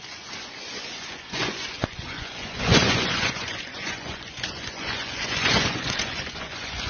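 Rustling and handling noise with several knocks, the loudest about three seconds in.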